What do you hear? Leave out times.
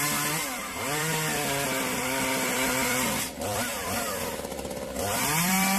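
Small chainsaw carving into the trunk of a plum tree, its motor pitch repeatedly rising and sagging as the chain bites into the wood and is eased off.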